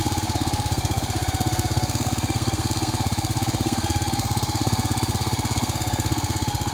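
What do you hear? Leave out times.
A motor running steadily, with a low hum and a higher tone that wavers slowly in pitch.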